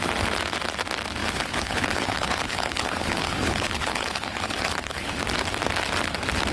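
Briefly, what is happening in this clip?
Floodwater pouring over a dam's spillway crest: a steady, loud rush of falling water.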